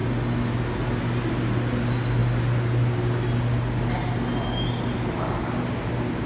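Shanghai Metro Line 1 01A05-type train pulling out of the station: a steady low hum under high-pitched whine tones, which waver and slide down in pitch about two and a half to four and a half seconds in as the train draws away.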